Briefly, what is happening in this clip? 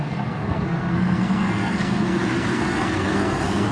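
Rally car engines running hard, their pitch climbing and dropping again and again as they accelerate and change gear.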